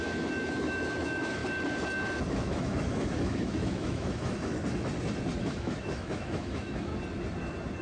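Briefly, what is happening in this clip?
Freight cars (tank cars and covered hoppers) rolling past, their steel wheels clacking over the rail joints with a steady rumble.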